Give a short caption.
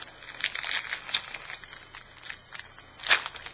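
Foil trading-card pack wrapper being torn open and crinkled in the hands: a run of sharp crackles.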